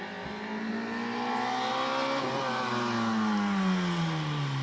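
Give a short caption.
Peugeot 106 rally car's four-cylinder engine revving hard through a cone slalom, its pitch climbing and dropping again and again through gear changes and braking.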